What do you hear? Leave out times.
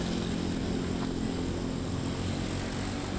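A motor vehicle's engine passing by: a steady low hum that slowly fades as it moves away.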